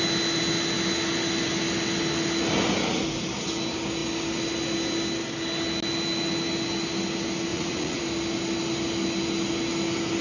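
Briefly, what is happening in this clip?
A vacuum-type motor running steadily, a continuous rushing noise with a steady hum and a faint high whine.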